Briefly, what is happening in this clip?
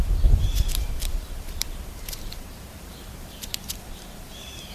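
Sharp clicks of a blue jay's bill pecking at birdseed close to the microphone, with a few short bird chirps in the background.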